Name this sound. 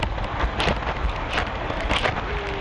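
footsteps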